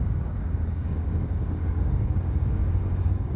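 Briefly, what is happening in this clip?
Heavy wind rumble on the microphone over a Bajaj Pulsar NS125's single-cylinder engine as the motorcycle rides in traffic.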